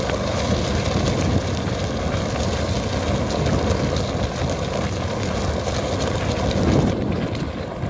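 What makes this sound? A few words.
wind noise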